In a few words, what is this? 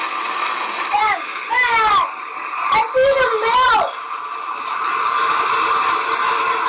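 blender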